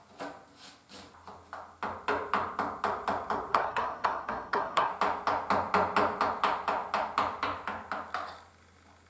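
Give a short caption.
Hand carving tools cutting into cherry wood.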